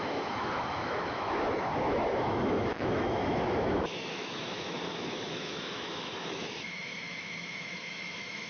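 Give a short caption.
F-16 fighter jet engines running on the flight line: a steady high whine over a broad rush of jet noise, changing in character at several abrupt cuts.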